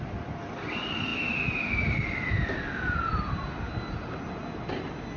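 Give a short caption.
JR West 223 series electric train moving slowly along the platform.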